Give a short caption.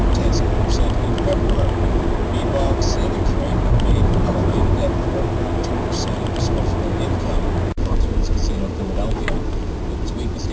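Road and engine rumble inside a moving car's cabin, with talk from the car radio underneath and scattered light ticks.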